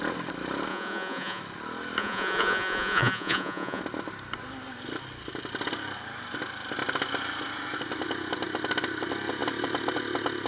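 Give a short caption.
Dirt bike engine running and revving up and down.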